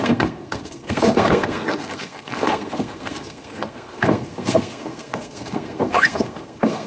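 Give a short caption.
Plastic front bumper cover of a Subaru Outback being pushed into place: irregular knocks, clicks and thunks of plastic against plastic, some louder than others.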